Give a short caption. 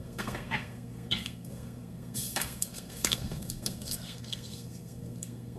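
Scattered small clicks, ticks and rustles of hands working washi tape onto a paper planner page on a wooden desk.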